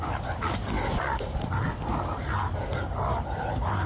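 Two Great Danes play-fighting, giving a string of short rough grunts and huffs, the loudest about a second in.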